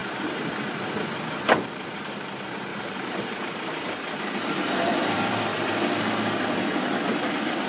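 A vehicle engine idling steadily, getting a little louder with a low hum from about five seconds in. One sharp click a little under two seconds in.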